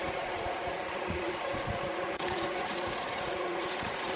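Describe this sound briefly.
Wood lathe running steadily while a turning tool cuts the spinning wood blank: a continuous scraping of steel on wood over the steady hum of the lathe motor, with scattered sharp ticks.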